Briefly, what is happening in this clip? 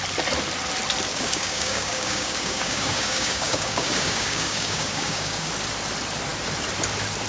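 Steady wind and water noise from a boat under way on open water, with a low motor hum underneath and a few scattered knocks.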